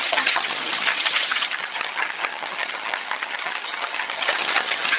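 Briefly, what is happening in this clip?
Hailstorm: hail and rain falling hard, a dense run of sharp clicks from hailstones striking, over a steady hiss of rain.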